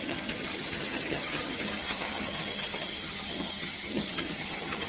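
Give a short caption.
Bachmann Skarloey model locomotive running on model railway track: a steady electric-motor whirr and hiss with faint clicking of wheels over the rails.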